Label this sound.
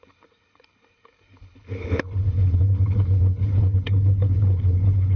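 bicycle riding noise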